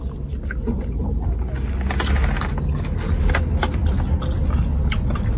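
Small irregular clicks and ticks of someone eating in a car, chewing and handling the food, over a low steady rumble.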